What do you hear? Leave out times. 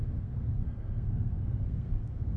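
Dodge Ram's Cummins turbodiesel with a straight-pipe exhaust droning steadily from inside the cab while cruising, over tyre and road noise.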